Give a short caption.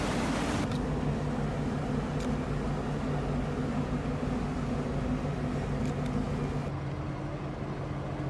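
Loud rush and splash of water as a cargo ship's hull hits the canal in a sideways launch.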